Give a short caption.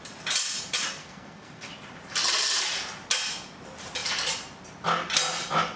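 Hoist chain rattling and metal clinking and scraping as an engine and transmission hanging from a gantry crane are pushed and shifted by hand. The clanks come irregularly.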